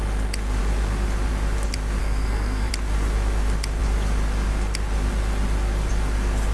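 Five sharp computer-mouse clicks, roughly one a second, over a steady low electrical hum and hiss from the recording setup.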